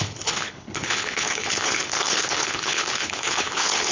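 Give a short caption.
Diamond painting canvas and its clear plastic cover crinkling as it is handled, folded and rolled up, with brief pauses.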